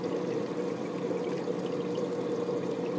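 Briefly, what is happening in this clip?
Steady aquarium water trickling and splashing, with a constant low hum from equipment running underneath.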